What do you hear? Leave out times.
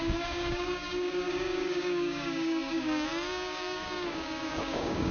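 FPV racing quadcopter's motors and propellers whining at a steady high pitch, heard from on board the drone.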